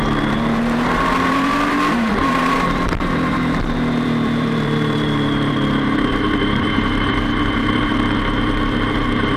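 Honda CBR300R single-cylinder engine running under way, its pitch rising and falling with the throttle, with a quick dip and recovery about two seconds in, then a slow fall.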